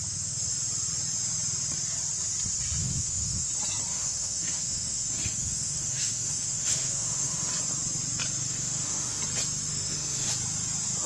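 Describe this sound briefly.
Steady high-pitched insect drone, such as a cicada chorus, over a low rumble of wind on the microphone.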